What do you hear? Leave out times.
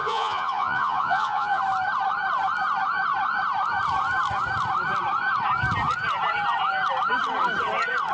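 Police car sirens, several at once.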